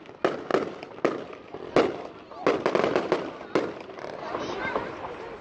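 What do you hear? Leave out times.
Fireworks display.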